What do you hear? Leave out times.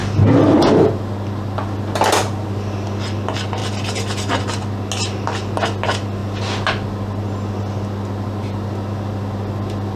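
Spatula scraping and smoothing thick cake batter in a round metal cake tin, in short strokes with scattered taps and clicks against the tin, over a steady low hum.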